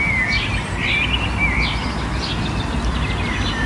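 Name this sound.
birds, frying oil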